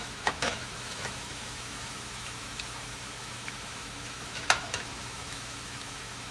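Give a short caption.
Battered bun-and-cheese balls deep-frying in a pot of oil, a steady sizzle over a low hum, with a few sharp clinks of a metal slotted spoon against the pot as the balls are lifted and turned.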